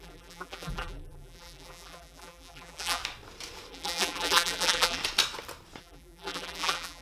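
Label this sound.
paper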